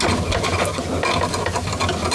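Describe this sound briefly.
Light, scattered clicks and taps of a dot matrix printer's plastic and metal parts being handled and fitted together by hand during reassembly.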